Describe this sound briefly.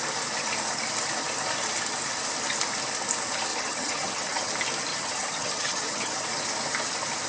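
Chicken pieces frying in hot oil in a nonstick wok: a steady sizzle.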